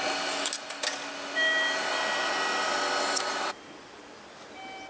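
Automatic ticket gate drawing a paper ticket through its slot: a steady mechanical whirr with a few clicks, cutting off suddenly after about three and a half seconds.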